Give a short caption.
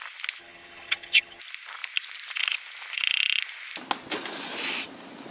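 Small knife shaving the skin off a raw sweet potato, a run of small scrapes and clicks as the peelings drop onto the wooden table.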